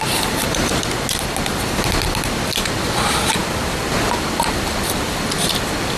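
Small, irregular plastic clicks and taps as a clear plastic solder-dispenser tube and the circuit parts and AA battery inside it are handled and pushed together, with a quick run of clicks about two seconds in.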